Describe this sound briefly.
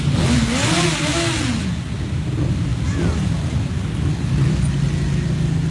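Motorcycle engines of a passing convoy running steadily, with one bike revving louder.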